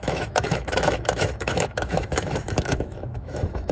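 Quick, irregular metal clicking as a hex bolt with a fender washer is driven into a rivet nut on an aluminium solar-panel bracket; the clicking stops about three seconds in.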